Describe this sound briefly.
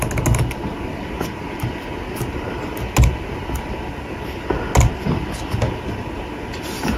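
Typing on a Lenovo ThinkPad X240 laptop's freshly installed backlit replacement keyboard: faint, irregular runs of key clicks.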